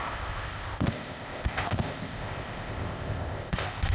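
Aerial fireworks shells bursting: a series of sharp bangs, one about a second in, two close together near two seconds and two more near four seconds, over a constant low rumble.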